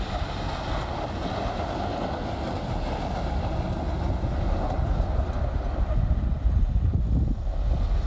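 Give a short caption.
VW Amarok's 3.0-litre V6 TDI diesel pickup driving over loose quarry gravel: a steady low rumble of engine and drivetrain with a rushing hiss of tyres on stones.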